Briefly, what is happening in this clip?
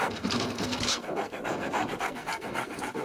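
Border Collie panting hard and fast, steady and rhythmic: the heavy breathing of a dog at full exertion while running an agility course.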